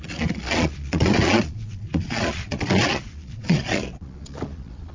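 A run of rough scraping strokes against a hard surface, coming irregularly about one a second, thinning out about four seconds in.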